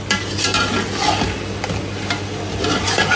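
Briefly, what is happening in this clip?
Slotted metal spoon scraping and tapping against an aluminium pot as mutton is stir-fried in masala, over a steady sizzle: the bhuna stage of browning the meat in the spice paste. The scrapes come in bursts of quick strokes.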